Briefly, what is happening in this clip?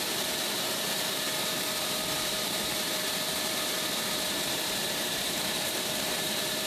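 F-16C Fighting Falcon's jet engine running at idle close by during hot-pit refuelling: a loud, steady, high-pitched whine.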